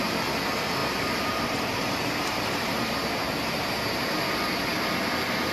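Steady factory-floor background noise: an even rushing noise with a faint, steady high whine, with no knocks or changes.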